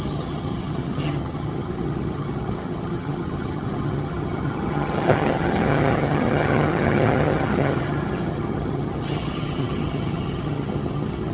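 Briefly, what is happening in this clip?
Nankai electric commuter train running, heard from inside the car: steady running noise over a constant hum.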